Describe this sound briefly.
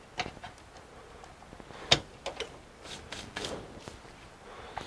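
Light clicks and knocks of cable connectors and wiring being handled and plugged in inside an open desktop PC tower. They come singly and irregularly, about a dozen in all.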